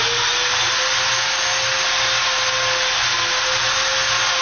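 Die grinder with a sandpaper roll grinding out the bore of an old tapered pinion bearing's inner race: a steady whine over a grinding hiss, climbing slightly as it comes up to speed and stopping near the end. The bearing is being opened up so that it slides onto the new pinion without a press, for checking pinion depth.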